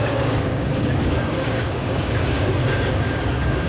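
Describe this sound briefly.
Double-stack intermodal freight train's well cars rolling steadily past at close range: a loud, continuous rumble of steel wheels on rail with clickety-clack over the joints. The recording is equalized with heavy added bass.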